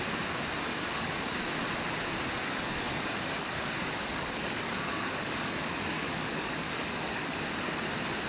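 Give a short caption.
Steady rush of the fast-flowing Brooks River, an even wash of white water with no breaks.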